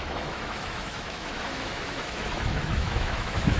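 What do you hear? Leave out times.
Wind buffeting the microphone.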